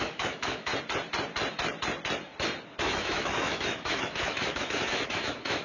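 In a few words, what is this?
gunfire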